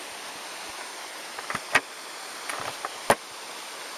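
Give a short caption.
Steady rushing of a small forest creek.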